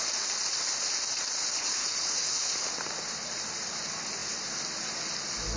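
Heavy rain pouring down onto standing floodwater, a steady dense hiss of drops that eases slightly about halfway through.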